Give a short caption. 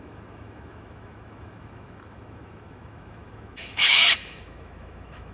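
Harsh crow-like caws from a corvid.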